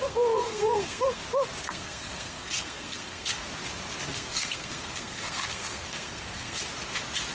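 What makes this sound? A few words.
bird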